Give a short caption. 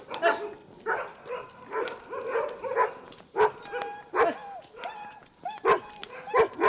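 A dog barking over and over, sometimes several barks in quick succession.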